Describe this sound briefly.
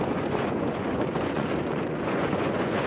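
Wind buffeting the camera microphone on an open boat: a steady rushing noise with a few short crackles.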